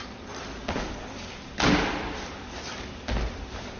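Feet landing hard as a man jumps down off a low plyometric box onto the gym floor during a kettlebell swing, one sharp thud just under two seconds in. Lighter knocks about a second in and a dull thump near three seconds.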